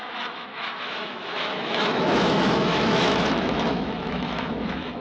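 Eurofighter Typhoon's twin EJ200 turbofans in afterburner as the jet passes: a loud roar that builds, peaks about one and a half to three and a half seconds in and then fades, with a ragged crackle through it.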